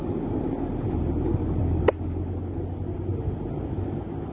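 Steady low rumble of wind and heavy rain on a phone microphone, with a vehicle engine passing by and one sharp click about two seconds in.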